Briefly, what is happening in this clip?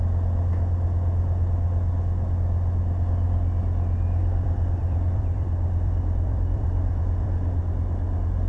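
Passenger ferry's engine running with a steady low drone, heard from inside the cabin.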